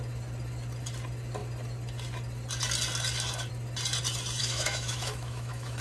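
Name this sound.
spatula stirring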